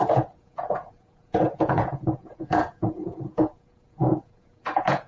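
Kitchen containers and a plastic measuring scoop being handled and set down on a wooden counter: a string of short knocks and clatters, some with a brief ring.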